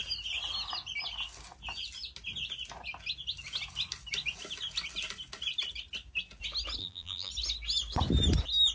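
Baby chicks peeping, many short high cheeps overlapping with no break. A dull low thump near the end.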